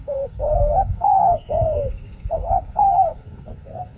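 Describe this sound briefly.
Spotted doves cooing in repeated phrases, with short high chirps from another small bird in between.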